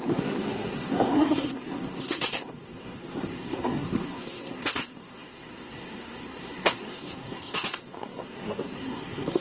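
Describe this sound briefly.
Ryobi cordless drill boring holes and driving long wood screws into a pine 2x4 frame.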